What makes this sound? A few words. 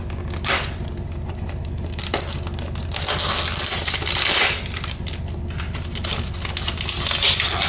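packaging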